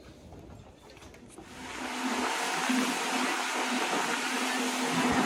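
Speedboat with 250 hp outboard motors running at speed: a steady engine hum under a loud rushing of wind and water. It starts about one and a half seconds in, after a quieter stretch.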